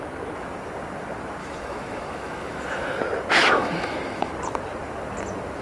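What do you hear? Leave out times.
Steady rush of river current.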